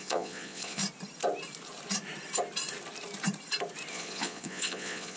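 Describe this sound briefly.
Hand-operated oil extractor pump being worked on an engine's dipstick tube, drawing old engine oil up and out through a hose into an empty bottle. It gives a string of irregular short clicks and knocks.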